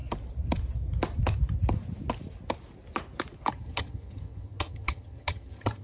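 Irregular sharp clicks and snaps, about three a second, made as a person moves through fast knife-slashing motions. A low rumble comes in about half a second in and lasts about a second.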